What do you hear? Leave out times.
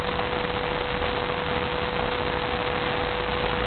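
A steady hiss under one constant humming tone.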